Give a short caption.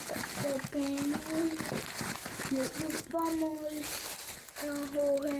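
Plastic candy wrappers and a plastic bag crinkling and rustling as candies are pushed into a tissue-paper piñata. A high-pitched voice makes short wordless sounds over it.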